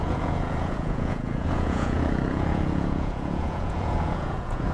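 Hero Xpulse 200's single-cylinder engine running steadily as the motorcycle is ridden off-road, under a constant rush of wind and ground noise on the rider's microphone.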